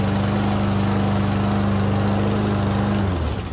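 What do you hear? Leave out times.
Troy-Bilt TB210 walk-behind mower's small engine, just started, settling and running at a steady speed.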